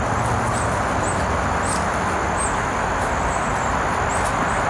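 Outdoor ambience: a steady background hiss with insects calling, a thin high drone under a short high chirp that repeats every half second or so.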